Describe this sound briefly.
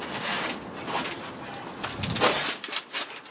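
Rustling, knocks and clatter of materials being handled in the bare cargo area of a van.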